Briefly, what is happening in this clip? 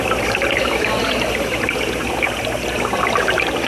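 Aerated water splashing and bubbling in a live seafood tank: a steady rush dotted with many small bubbling pops, over a low steady hum.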